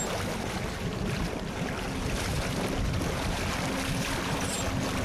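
Steady wind buffeting the microphone over a fishing boat's motor running, with water washing past the hull.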